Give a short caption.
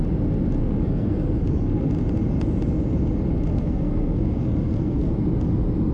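Steady low rumble of a Boeing 767's turbofan engines and rushing airflow, heard inside the cabin beside the wing during the descent to land.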